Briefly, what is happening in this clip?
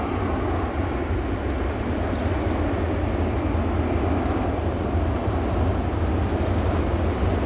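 Embraer ERJ regional jet's twin tail-mounted turbofans at take-off power as it rolls, lifts off and climbs out.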